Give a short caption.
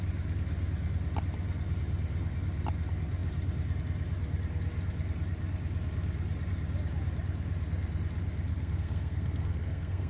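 An engine idling steadily, a low even hum.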